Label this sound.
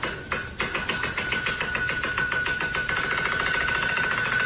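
clicking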